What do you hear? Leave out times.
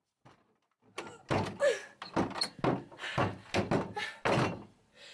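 A hand banging on a door: two heavy thuds.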